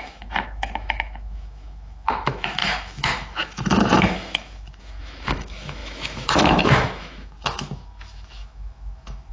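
Containers for two-part epoxy primer being handled while a component is measured out: scattered clicks and knocks, with two louder bursts of clatter about three and a half and six and a half seconds in.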